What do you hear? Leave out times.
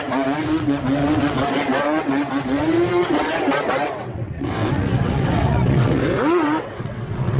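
Quad (ATV) engines revving amid a talking, shouting crowd.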